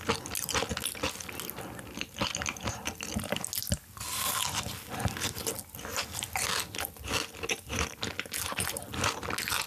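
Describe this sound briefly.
Close-miked mouth sounds of chewing raw silver pomfret sashimi sliced whole with its bones, still partly frozen: a dense, continuous run of crunches and crackles with wet chewing.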